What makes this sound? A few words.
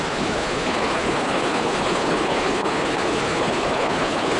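stream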